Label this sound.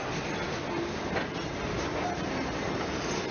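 train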